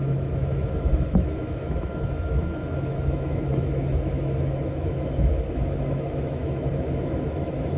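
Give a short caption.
KC-135 Stratotanker's jet engines running at low power, heard from inside the cockpit as a steady hum and rush.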